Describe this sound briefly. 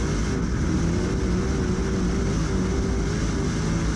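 Street stock race car's engine heard from inside the cockpit, running hard, its pitch rising and falling over and over as the car lifts off for the turns and accelerates down the straights.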